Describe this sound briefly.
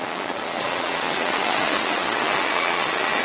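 City street traffic: a steady wash of road noise from buses and cars passing.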